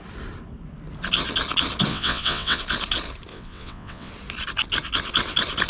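Rapid metal-on-metal scraping strokes: a knife scraped hard along a fire-starting rod to throw sparks onto feather and twig tinder. There are two runs of strokes, the first about half a second in and the second about halfway through, after a short pause.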